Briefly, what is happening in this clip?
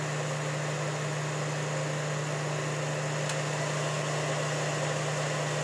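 Steady low electrical hum over an even background hiss.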